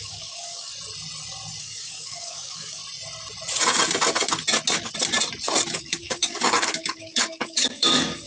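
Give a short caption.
A metal spoon scraping and stirring tomato masala in a metal pot, with water poured in and splashing as it is stirred. The sound comes in irregular bursts of scraping and sloshing, with a few sharp clinks of the spoon against the pot.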